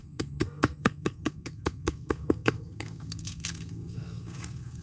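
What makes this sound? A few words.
cracking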